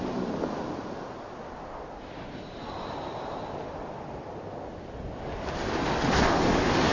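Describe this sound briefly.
Sea water washing.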